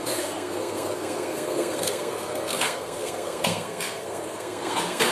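Clear plastic food boxes clicking and crackling as food is set into them by hand: several sharp clicks, the loudest near the end, over a steady background hum.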